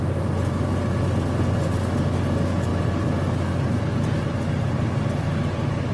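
A bowfishing boat's motor running steadily, a constant low drone that does not rev up or down.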